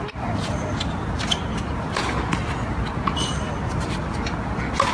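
Tennis ball struck with a racket and bouncing on a hard court: two sharp pops about three seconds apart, with lighter bounces between.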